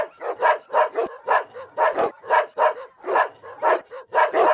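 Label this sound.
dog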